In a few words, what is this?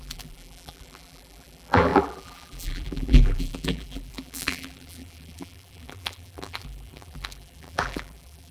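water pouring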